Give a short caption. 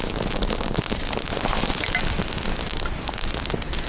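A newly lit small wood fire of split kindling and wood shavings crackling, with a dense, irregular run of sharp snaps.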